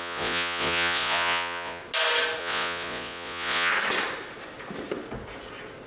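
Black 10 mm air hose being fed through metal EMT conduit: rubbing and scraping with several sharp knocks. The loudest scrape comes about one and a half seconds in, with a brief squeak.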